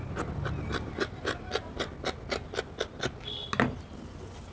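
Dressmaking scissors snipping through folded fabric, an even run of crisp cuts at about five a second, followed by a single sharper knock about three and a half seconds in.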